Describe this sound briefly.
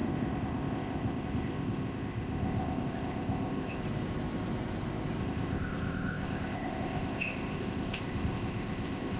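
Steady high-pitched chorus of crickets, continuous and unchanging.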